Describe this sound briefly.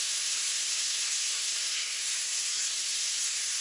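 Mixed vegetables (carrots, peas and green beans) frying in hot oil and spices in a pan: a steady sizzling hiss.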